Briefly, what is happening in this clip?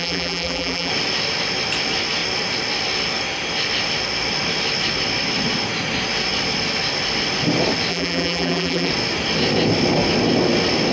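Steady chorus of night insects.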